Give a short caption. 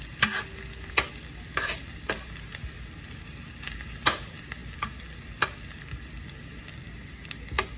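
Sliced garlic sizzling steadily in a little hot oil in a stainless steel pan, with scattered sharp clicks and scrapes as a slotted spoon stirs it against the pan.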